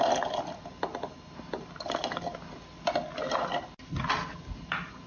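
Boiled green peas tipped from a plastic tub into a plastic blender jar, pattering and clicking against the plastic in a first burst and then in several smaller bursts as the last peas are shaken out.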